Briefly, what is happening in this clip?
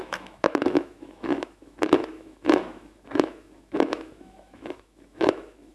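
Close-miked crunching and chewing of lumps of white chalk.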